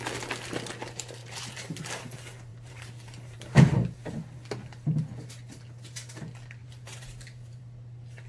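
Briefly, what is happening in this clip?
Plastic packaging crinkling and rustling as it is handled, with a few sharper knocks.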